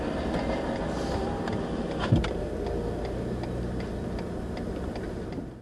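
A car engine idling, heard inside the cabin as a steady low hum, with faint regular ticking and one sharp knock a little past two seconds in. The sound fades out at the very end.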